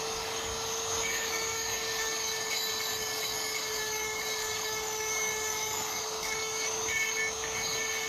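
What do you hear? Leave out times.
High-speed rotary tool with a small mounted grinding stone, running at a steady high whine while it grinds the raised staking out of a steel U-joint yoke's bearing-cap bore.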